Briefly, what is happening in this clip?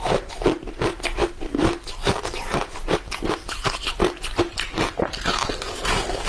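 Chunks of frozen shaved ice being bitten and chewed: a dense, unbroken run of crisp crunches and cracks.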